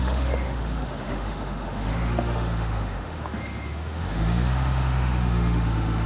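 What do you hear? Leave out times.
Heavy diesel machinery working.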